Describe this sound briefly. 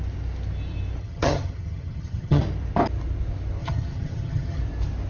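A wooden spoon knocking against a nonstick wok as it stirs parmesan powder into a honey-soy glaze.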